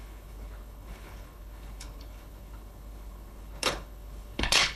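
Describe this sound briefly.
Small sharp plastic clicks and taps as N-gauge model freight cars are handled and set back onto the track by hand, about half a dozen spread out.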